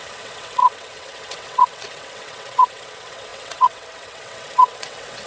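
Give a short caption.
Old-film countdown leader effect.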